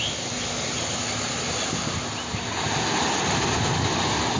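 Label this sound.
waves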